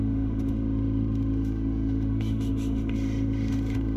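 Baseball trading cards being handled and slid against each other, with a few light scrapes in the middle and a soft click near the end, over a steady low hum.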